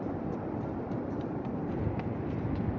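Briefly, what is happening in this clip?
Steady low rumble of wind buffeting the phone's microphone on an open beach.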